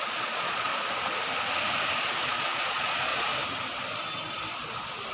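Heavy rain pouring steadily onto a street, a dense even hiss; about three and a half seconds in it thins and drops a little.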